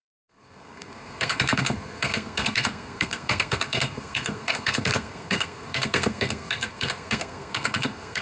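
Typing on a computer keyboard: a quick, uneven run of key clicks, several a second, starting about one and a half seconds in.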